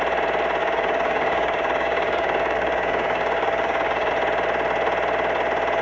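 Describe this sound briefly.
Steady, unchanging drone: a held mid-pitched tone with several fainter tones over a hiss.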